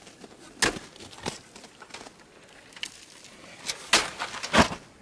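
Footsteps crunching on a frozen snow crust: a handful of short, sharp crunches at uneven intervals, the loudest near the end.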